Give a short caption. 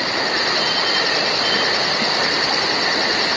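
Insects chirping: a steady, pulsing cricket-like chorus with a high, continuous trill.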